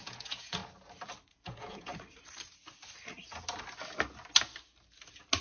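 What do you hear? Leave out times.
Paper being cut on a sliding paper trimmer and handled: scattered clicks, taps and paper rustles.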